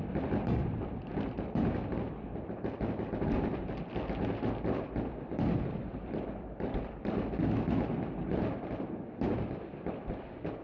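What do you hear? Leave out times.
Aerial fireworks display.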